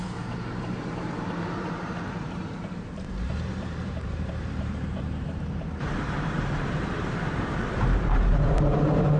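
Road and engine noise heard inside a moving car. About seven and a half seconds in it turns into a louder droning hum with several steady tones as the tyres run onto a steel grid bridge deck.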